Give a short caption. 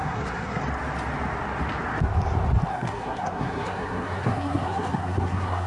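A horse's hoofbeats on soft dirt arena footing as it moves at speed, heard as faint irregular thuds over a steady low rumble.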